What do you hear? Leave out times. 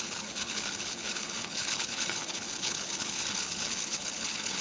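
Arc welder crackling as the arc is struck in a run of short, stop-start bursts.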